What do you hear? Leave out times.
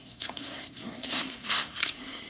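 Irregular small plastic clicks and rustling as a Motorola RAZR V3 flip phone is handled: a BR50 battery is pressed into it and its keypad buttons are pressed to switch it on.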